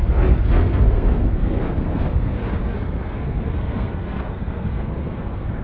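V-22 Osprey tiltrotor flying low past, its proprotor and engine noise loudest about half a second in and then slowly fading as it moves away, with wind on the microphone.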